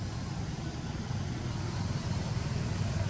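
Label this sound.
engine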